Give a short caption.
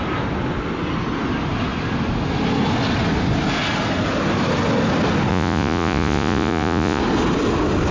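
Boeing 737-500's CFM56-3 jet engines spooling up on the takeoff roll.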